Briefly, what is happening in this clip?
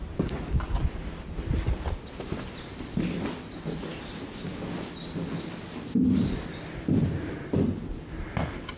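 Footsteps, scuffs and knocks of a person walking and climbing around a concrete and brick bunker with a body-worn camera, irregular and uneven.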